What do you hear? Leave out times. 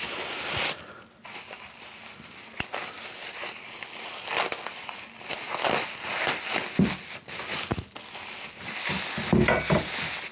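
Plastic bubble wrap crinkling and rustling as it is pulled and crumpled off a steel part, with scattered sharp clicks.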